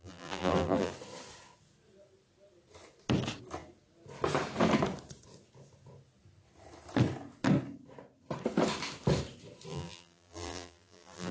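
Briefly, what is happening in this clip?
Cardboard box and packing rustling.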